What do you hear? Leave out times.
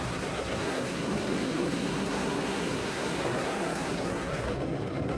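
Wind rushing over a helmet camera's microphone in skydiving freefall.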